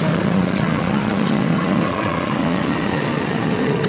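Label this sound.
vehicle engine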